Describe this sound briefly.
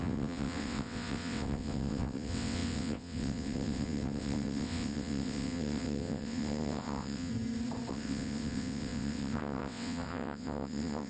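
Motors and propellers of a radio-controlled camera aircraft droning steadily at one pitch, lifting slightly in pitch a few times, with wind rushing over its microphone.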